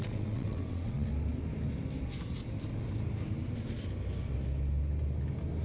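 Steady low rumble of a car's engine and tyre noise, heard from the moving vehicle.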